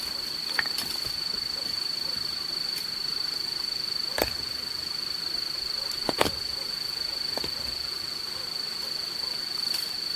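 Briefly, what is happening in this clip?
Rocks knocking and clacking against each other, about a dozen sharp, irregular knocks as loose stones are set into a small dry-stone wall around a tree's base. Under them runs a steady, high-pitched insect drone.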